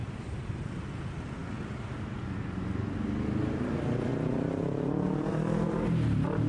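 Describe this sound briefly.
Street traffic.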